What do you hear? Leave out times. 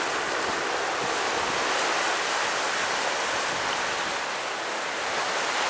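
Steady rushing noise of wind and surf, with the faint hum of a helicopter flying away.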